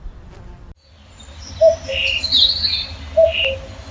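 Birds chirping, with short calls and two similar call phrases about a second and a half apart, over a low steady hum. The chirping starts about a second in, after a brief hush.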